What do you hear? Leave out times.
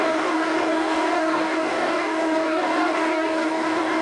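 A ferry's engines and machinery running with a steady, loud drone: one strong low hum with several higher tones stacked above it, unchanging in pitch.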